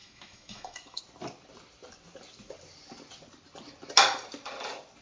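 Golden retriever eating pieces of omelet and pork roll from a raised feeder bowl: chewing and licking with many small clicks against the bowl, and a louder burst of noise about four seconds in.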